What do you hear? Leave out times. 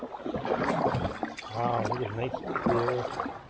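A canoe being paddled: paddle strokes in the water, with several sharp knocks.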